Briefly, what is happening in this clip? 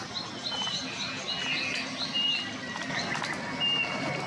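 Birds chirping.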